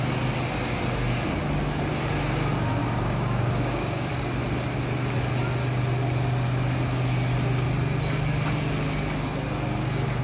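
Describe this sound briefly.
Ride-on lawn mower engine running steadily with a constant low drone, alongside a string trimmer cutting tall grass.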